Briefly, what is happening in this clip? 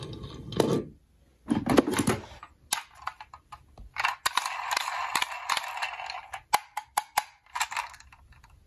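Small plastic Tonka toy police car being handled, with bursts of clicks and rattles.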